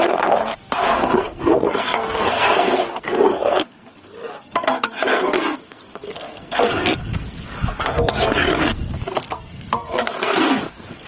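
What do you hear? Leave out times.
Mass of cut dragon fruit being stirred with long paddles in a large metal pot over a wood fire, the steaming pulp sloshing and bubbling in loud, irregular bursts.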